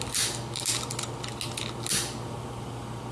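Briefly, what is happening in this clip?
Long-nosed utility lighter being clicked, about seven sharp snaps of its trigger and piezo igniter spaced irregularly, with the flame catching between clicks.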